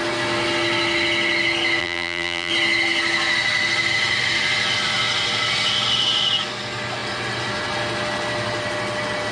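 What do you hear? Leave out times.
Bandsaw running and cutting through a dogwood limb.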